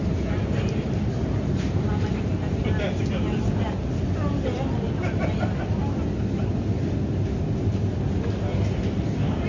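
Steady low drone of an airliner cabin in flight, with indistinct voices over it between about a half and five and a half seconds in.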